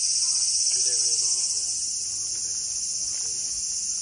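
A steady, high-pitched chorus of summer insects shrilling.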